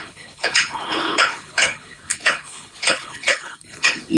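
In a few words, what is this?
ticking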